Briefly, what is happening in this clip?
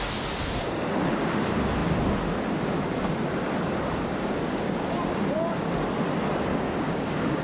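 Whitewater rapids of a mountain creek rushing and churning around a raft, a steady, dense noise of moving water.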